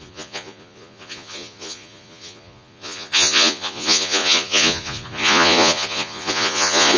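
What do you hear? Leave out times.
Clear plastic shrink wrap being torn and crinkled off a paperback book.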